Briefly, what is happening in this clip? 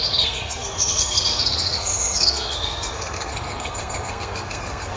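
Great spotted woodpecker nestlings calling from their nest hole: a long run of short, high, repeated calls over a steady low background rumble.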